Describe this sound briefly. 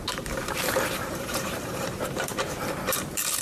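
Click-type torque wrench ratcheting as exhaust manifold bolts are drawn down to torque: several short runs of ratchet clicks and light metal taps.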